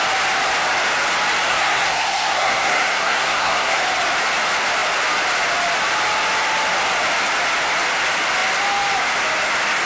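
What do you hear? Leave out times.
Audience ovation: loud, steady applause and cheering, with single voices calling out above it.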